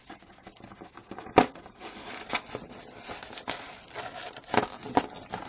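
Small plastic clicks and scrapes as a GI Joe action figure's parts are handled and worked with a thin metal hook tool, to pull its rubber band over a peg. There are about six sharp clicks with a light scratchy rustle between them; the loudest click comes a little under one and a half seconds in.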